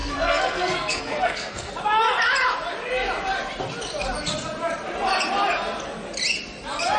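Volleyball being struck again and again in a rally, sharp hits that echo in a large indoor hall, under shouting voices from players and crowd. A low thump comes near the end.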